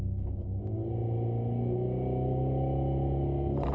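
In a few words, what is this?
car engine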